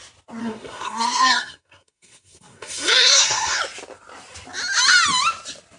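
A six-and-a-half-month-old baby's squealing, laughing vocalizations: three high-pitched calls that swoop up and down in pitch, with short pauses between them.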